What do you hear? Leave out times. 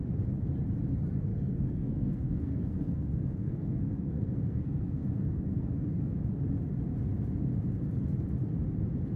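Jet airliner's engines at takeoff power heard from inside the cabin: a loud, steady low rumble, loud enough to drown out speech.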